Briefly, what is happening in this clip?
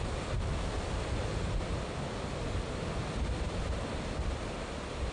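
Ocean surf breaking over black lava rock.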